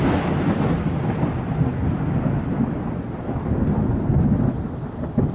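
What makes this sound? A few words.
thunder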